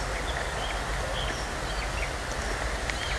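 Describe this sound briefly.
Outdoor ambience: a steady background rush with small birds chirping and twittering on and off throughout.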